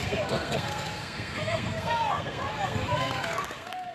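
Basketball shoes squeaking again and again on a hardwood gym floor as players move and stop, in many short rising-and-falling chirps.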